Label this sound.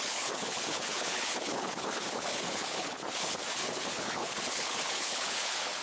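boat wind noise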